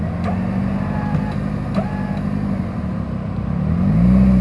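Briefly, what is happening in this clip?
Off-road 4x4's engine revving hard in long rising and falling surges under load as the vehicle works its way out of a deep mud-hole.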